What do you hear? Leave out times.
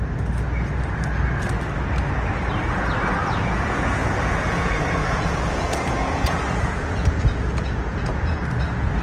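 Hands working a roof-rack foot and its tightening tool: a few light handling clicks.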